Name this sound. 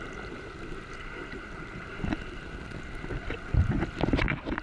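boat motor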